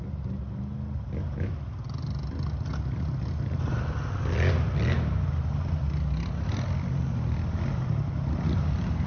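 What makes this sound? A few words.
engine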